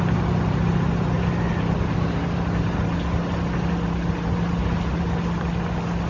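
Air Tractor AT-501 crop duster's Pratt & Whitney R-1340 radial engine and propeller droning steadily on a low spraying pass.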